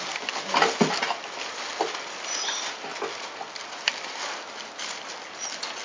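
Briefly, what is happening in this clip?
Five-week-old Belgian Tervuren puppies playing on paving stones: patter and scratching of many small paws, with rustling and a few knocks as they scramble around a fabric play tunnel and a wooden box.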